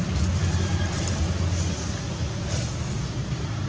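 Steady low rumble of outdoor background noise, with a few faint, brief crackles over it.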